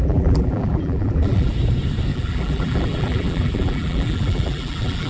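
Steady, loud wind rumble on a bicycle-mounted camera's microphone while riding a road bike at speed, with a single brief click about half a second in.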